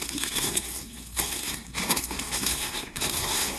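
Packaging crinkling and rustling in irregular handling strokes as a baby's pajama set is pulled out and unwrapped.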